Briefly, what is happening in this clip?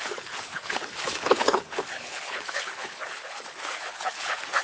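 Puppies panting and giving small whimpers as they play close up, over a steady crackle of long grass rustling.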